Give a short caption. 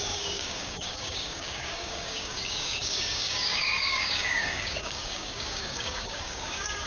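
Outdoor rural ambience: birds chirping and calling on and off over a steady high-pitched insect drone. A few short clicks are heard.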